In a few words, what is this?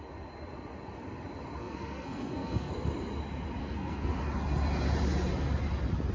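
train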